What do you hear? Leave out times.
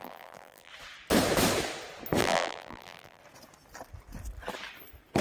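Delton Sierra 316 AR-15 rifle fired about a dozen times, in single and paired shots spaced unevenly.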